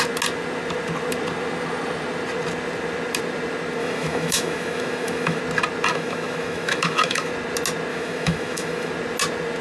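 Flat-head screwdriver tips prying at the seam of a plastic laptop battery case, giving irregular sharp clicks and small snaps of plastic: two about half a second in, one about four and a half seconds in and a quick run of them near the end.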